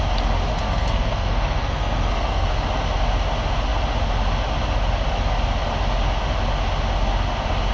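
Steady low rumble with an even hiss inside a vehicle cab: the engine idling with the ventilation fan running.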